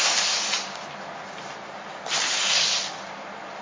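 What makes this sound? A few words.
paper tearing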